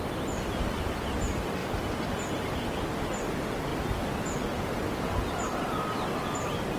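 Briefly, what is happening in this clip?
Countryside ambience: a steady hiss of background noise.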